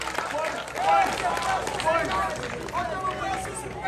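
People's voices speaking and calling out, at times over one another.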